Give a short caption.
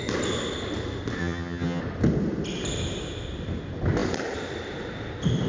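Squash ball being struck by rackets and smacking off the court walls, about a dozen sharp, echoing hits, mixed with short high squeaks of shoes on the wooden court floor.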